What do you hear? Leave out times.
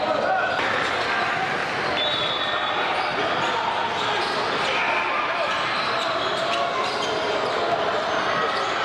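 Basketball game sounds in a large, echoing gym: a ball dribbling on the hardwood court amid a steady background of players' and spectators' voices.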